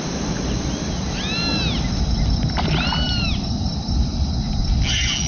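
An animal calling: three drawn-out calls, each rising and then falling in pitch, about a second and a half apart, over a steady low rumble.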